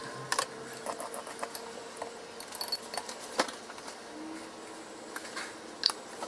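Scattered light clicks and clinks of kitchen utensils and containers being handled: chopsticks and a spoon against a glass mixing bowl, and packets and bottles picked up and set down on the counter.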